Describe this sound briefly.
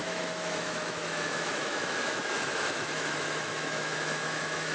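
Suzuki GSX650F's inline-four engine running under way, heard on board with steady wind rush.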